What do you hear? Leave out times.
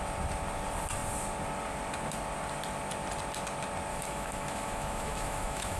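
Keys of a Taksun TS-3821TA desk calculator pressed one at a time.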